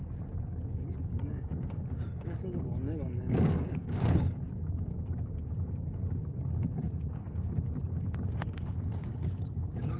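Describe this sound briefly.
Steady low rumble of a car's engine and tyres, heard from inside the cabin while driving slowly through town.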